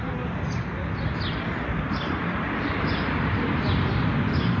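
A bird calling a steady run of short, high, falling chirps, about two a second, over a steady low background rumble.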